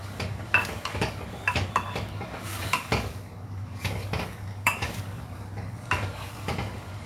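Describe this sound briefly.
Orange plastic cooking spoon stirring spinach in a black clay pot of boiling water, knocking and scraping against the pot at irregular intervals, over a steady low hum.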